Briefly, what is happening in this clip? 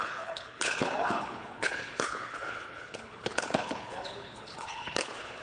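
Pickleball rally.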